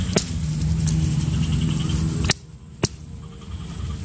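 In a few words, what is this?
strikes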